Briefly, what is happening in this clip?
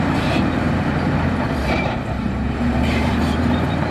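Heavy diesel earthmoving machinery running steadily, with a few sharp clanks scattered through it.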